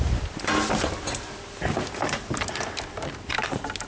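Handling noise of audio leads and plugs being moved about: scattered small clicks and knocks, with a brief rustle about a second in.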